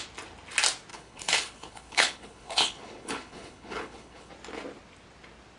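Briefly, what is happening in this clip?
Close chewing of a raw napa cabbage leaf wrap filled with spicy stir-fried pork.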